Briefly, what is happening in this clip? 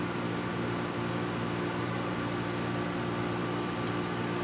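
A steady background hum with several low tones, broken by sharp metallic clicks from small hardware and hand tools. The clicks come as split washers, nuts and a screwdriver are worked onto the fan motor housing's bolts.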